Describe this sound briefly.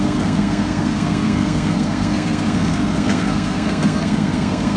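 Aquarium filter pump running with a steady low hum and the rush of water flowing.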